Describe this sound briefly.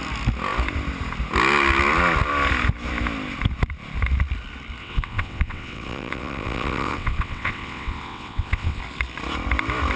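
Four-stroke Yamaha YZ450F motocross bike's single-cylinder engine, heard from on board, revving hard and backing off again and again as the rider accelerates and shuts the throttle. Wind buffets the microphone throughout.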